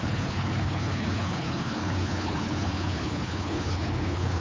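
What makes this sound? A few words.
vehicle engine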